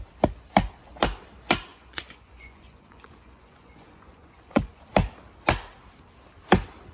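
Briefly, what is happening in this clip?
Hatchet splitting sticks into kindling on a wooden root.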